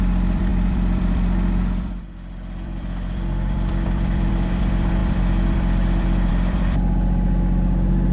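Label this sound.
tractor engine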